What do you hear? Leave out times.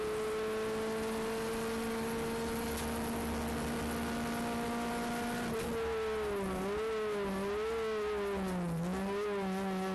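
Renault Clio Mk3 Cup race car's four-cylinder engine, heard from on board and pulling hard down a straight.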